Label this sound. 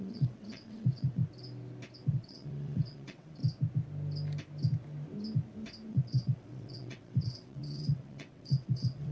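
cricket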